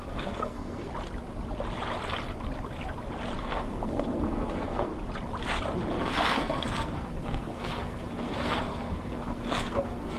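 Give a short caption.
Wind rumbling on the microphone with water washing and slapping along the hull of a small sailboat under sail, a slap now and then.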